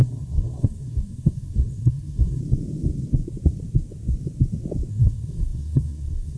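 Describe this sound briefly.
A woman's own heartbeat heard through a Littmann acoustic stethoscope with a mic on it: fast, regular low thuds. There are a couple of brief rubbing knocks from the chestpiece.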